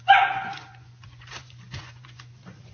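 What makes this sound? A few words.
puppy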